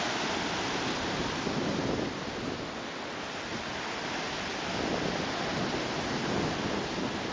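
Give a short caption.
Loud, continuous sea surf on a pebbly shore.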